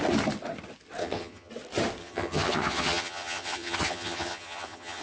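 Plastic bubble wrap crinkling and rustling as hands pull it apart to unwrap a small item, in irregular crackly bursts with a sharp click about four seconds in.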